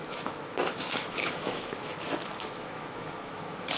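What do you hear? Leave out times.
A metal hand scoop digging into a plastic tub of dry, gritty potting mix: irregular crunching scrapes as soil is scooped and tipped into a plastic container, a few strokes louder than the rest.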